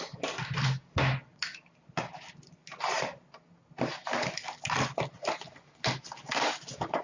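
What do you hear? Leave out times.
A retail box of Upper Deck hockey cards torn open and its foil packs ripped and crinkled.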